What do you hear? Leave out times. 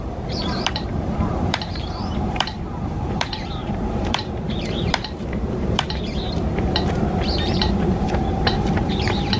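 Drumsticks striking a drum practice pad in slow, evenly spaced single strokes, about 70 a minute, as a metronome-tempo stroke exercise.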